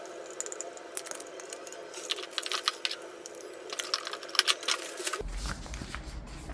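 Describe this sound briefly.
Paper rustling and crinkling as a printed manual's pages are flipped and a large folded instruction sheet is unfolded, with scattered light handling clicks and taps.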